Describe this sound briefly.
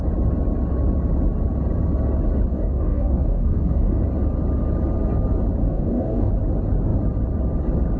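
Road traffic passing along a busy street.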